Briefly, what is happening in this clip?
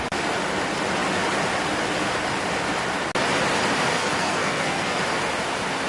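Rain falling steadily, a dense even hiss, with three brief dips in loudness.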